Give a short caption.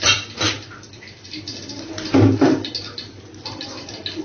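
Dishes, pots and metal utensils clinking and clattering irregularly in a kitchen, with a faint voice now and then.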